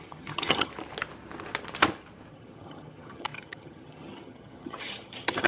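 Plastic bag of dry cat food crinkling and rustling as it is carried and handled, with a sharp knock about two seconds in and a louder rustle near the end.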